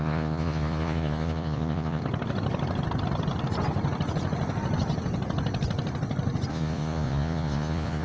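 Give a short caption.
Motorboat engine running steadily at an even pace, a fast, regular firing with no change in speed.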